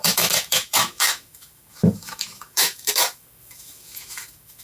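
Packaging of a dessert cup being pulled open by hand: a quick run of sharp crackles and clicks in the first second and a half, then a few scattered ones.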